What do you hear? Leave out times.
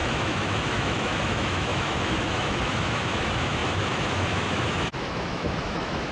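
Waterfall cascading over rocks: a steady, loud rush of falling water.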